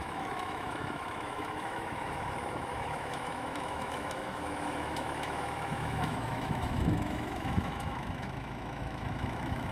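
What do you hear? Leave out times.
MTZ 952.3 tractor's diesel engine running under load as the forwarder drives across soft, wet ground.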